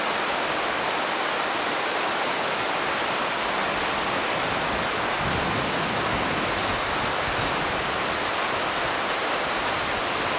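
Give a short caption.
Shallow river running over stones, a steady even rushing hiss.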